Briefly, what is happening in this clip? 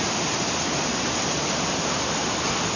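Loud, steady rush of a large waterfall.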